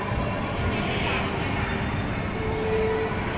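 Shopping-mall background ambience: a steady hum with faint, indistinct crowd voices, and a short held tone about two and a half seconds in.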